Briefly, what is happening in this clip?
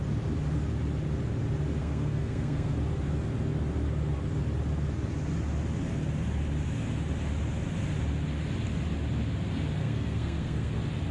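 Charter fishing boat under way: the engine's steady low drone under the rushing hiss of water along the hull and the wake, with wind on the microphone.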